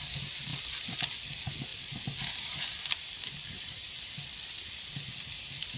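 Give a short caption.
Skewered meat sizzling over wood embers in a wire grill basket: a steady high hiss with scattered sharp pops and crackles.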